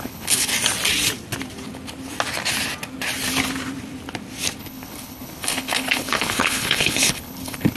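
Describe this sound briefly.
Paper pages of a handmade junk journal rustling and crinkling as they are turned and smoothed flat by hand, in a series of rustles at irregular intervals.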